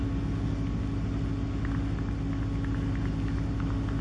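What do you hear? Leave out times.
A steady machine drone with a constant hum and a low rumble, unchanging in level or pitch.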